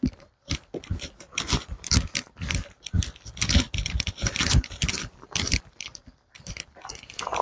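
Footsteps crunching on a gravel path strewn with dry leaves, a steady walking pace of about two steps a second.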